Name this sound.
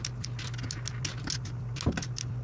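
ratchet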